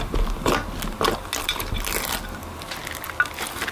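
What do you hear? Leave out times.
Hands kneading and squeezing thick pink slime mixed with candy pieces: sticky squishing with irregular crackles and pops.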